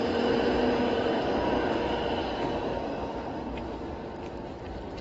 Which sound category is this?
Soundscapes > Urban